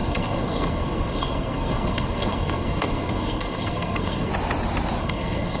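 Small metallic clicks of a small flathead screwdriver working the keyboard-retaining screws on the underside of a ThinkPad T430 laptop. The sharpest click comes about halfway through, and a steady low background noise runs underneath.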